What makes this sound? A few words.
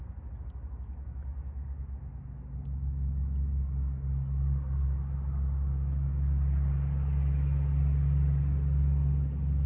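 engine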